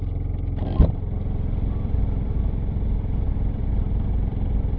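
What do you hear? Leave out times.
Car engine idling steadily, heard from inside the cabin, with a few sharp knocks or clicks scattered through.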